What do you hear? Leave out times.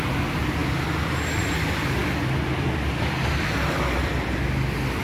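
Steady background road traffic noise, a continuous low rumble of cars with no single vehicle standing out.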